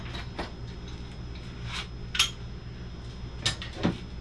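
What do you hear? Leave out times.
Scattered metallic clinks and clatters of hand tools being picked up and handled.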